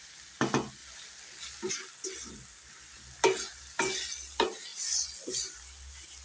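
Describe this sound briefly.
Minced meat and diced potatoes frying in a stainless steel pan with a steady sizzle, while a wooden spoon stirs the mixture, scraping and knocking irregularly against the pan.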